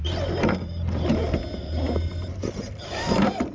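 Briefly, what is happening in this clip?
Scale RC rock crawler's brushless motor and geared transmission whining, the pitch rising and falling as the throttle is worked, with the tyres scrabbling and grinding against rock as it tries to climb.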